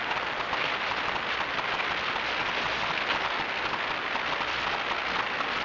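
Steady patter of light rain on fallen leaves, a dense run of small ticks over a hiss, with one sharper tick about a second in.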